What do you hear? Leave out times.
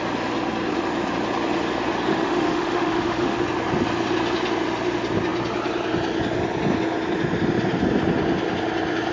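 A steady engine drone with several held tones.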